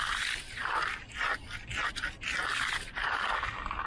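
Steel hand trowel scraping across the surface of a setting concrete slab in a series of sweeping strokes. This is the final finishing pass, smoothing out fuzz and rough spots.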